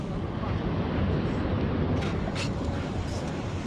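Steady beach surf with wind on the microphone, and a few short scrapes of a perforated metal sand scoop digging into sand about two to three and a half seconds in.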